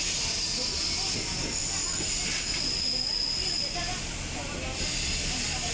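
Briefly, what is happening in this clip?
Electric commuter train running, heard from inside the carriage.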